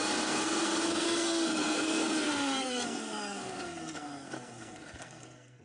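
Electric mixer grinder running at full speed, grinding a wet masala paste in its steel jar. About two seconds in it is switched off, and the motor winds down with a falling hum until it stops.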